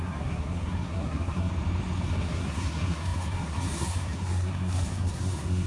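Combine harvester engine running steadily off in the rice field, a continuous low drone.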